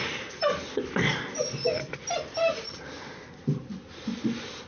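A dog whining in a run of short, high cries, some sliding in pitch, with a few small knocks and rustles in between.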